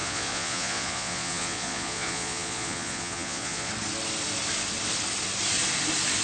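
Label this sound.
frying food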